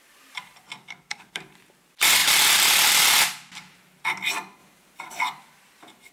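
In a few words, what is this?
cordless driver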